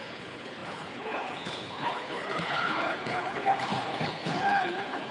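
Echoing din of a large indoor sports hall: scattered children's voices and shouts, with repeated thuds of balls bouncing, a louder shout about four and a half seconds in.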